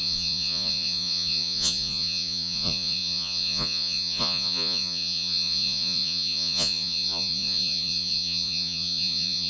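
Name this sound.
insects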